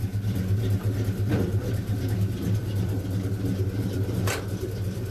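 Pickup truck engine idling steadily, with two brief clicks, one about a second in and one near the end.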